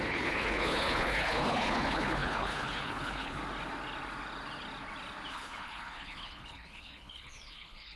獅子鄉南迴公路, Shizi Township, Pingtung County - Beside the road
Beside the road, Traffic sound, Bird call